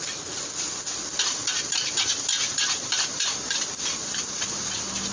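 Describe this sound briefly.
Fried rice sizzling in a hot wok while a metal spatula stirs and scrapes it.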